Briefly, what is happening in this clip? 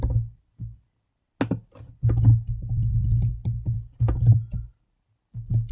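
Typing on a computer keyboard: quick runs of keystrokes with short pauses between them, each key a sharp click with a dull thud beneath.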